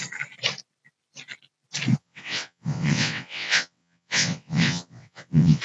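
Rustling and crunching from a phone being carried by someone walking along a garden path. It comes in irregular short bursts with abrupt gaps of dead silence, chopped up by the video call's noise gating.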